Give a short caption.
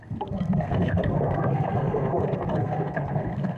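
Scuba diver breathing through a regulator underwater: a short hiss of inhalation.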